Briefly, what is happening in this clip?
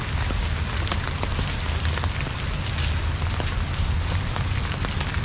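Light rain pattering in irregular drops, with a steady low rumble underneath.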